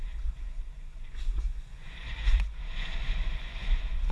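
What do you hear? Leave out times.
A mountain bike descending a rough dirt and rock downhill trail at speed: heavy wind buffeting on the microphone, tyres rolling and skittering over the ground, and a few sharp knocks as the bike hits bumps.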